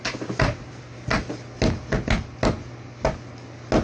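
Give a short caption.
Hands tapping and slapping on a granite countertop.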